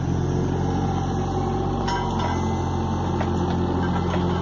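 Diesel engine of a John Deere 17D mini excavator running steadily while the machine carries a bucket of wet concrete, its hydraulics working the boom and swing. A faint higher whine joins in about two seconds in.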